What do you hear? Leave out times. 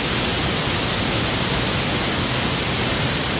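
Steady rush of falling or tumbling water, loud and unchanging throughout.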